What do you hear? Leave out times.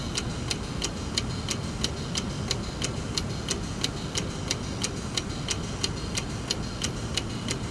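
Brass mechanical clock movement ticking steadily, its escapement giving an even run of sharp clicks.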